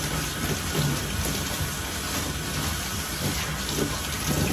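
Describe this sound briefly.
Handheld bathing sprayer running, a steady hiss of water spraying onto a French Bulldog's coat and splashing against a stainless steel tub.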